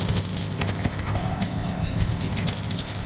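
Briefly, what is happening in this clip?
Battery-powered electric sugarcane juicer running and crushing a stalk of sugarcane between its rollers: a steady low hum from the machine with scattered crackling and splintering as the cane is pressed.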